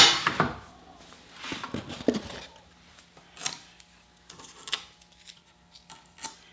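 A brief scraping rattle of the wooden insert being handled on the table saw's cast-iron top, a couple of knocks, then a few faint taps and clicks as fingers press small squares of double-stick tape onto the insert's leveling screws.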